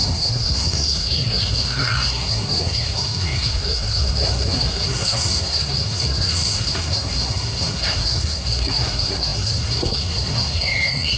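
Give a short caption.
Steady, high-pitched insect trill, pulsing fast and unbroken, with scattered short chirps over it.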